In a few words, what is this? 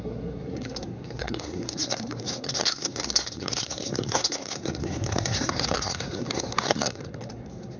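foil wrapper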